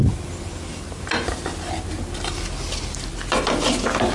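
Wooden knocks and clatter of a thin wooden batten being set against the wooden frames of a boat hull: one sharp knock about a second in, then a quick run of knocks near the end.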